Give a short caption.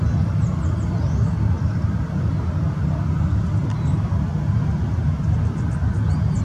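Boeing 737-800's CFM56-7B jet engines running at taxi power, a steady low rumble. A few brief high chirps sound over it.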